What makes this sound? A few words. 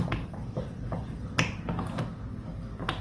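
spoon stirring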